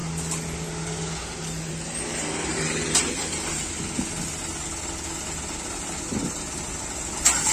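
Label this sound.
truck engine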